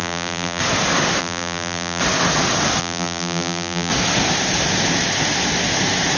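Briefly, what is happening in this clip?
Waterfall pouring into a rock pool: a steady, unbroken rush of falling water.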